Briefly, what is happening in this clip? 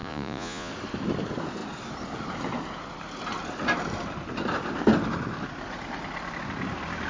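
Cars and a lorry driving past on a wet road: a steady tyre hiss and engine noise, with a few sharp knocks.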